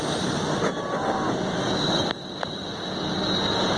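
Steady vehicle rumble with wind noise, broken about halfway through by two sharp clicks a third of a second apart, after which the rumble is a little quieter.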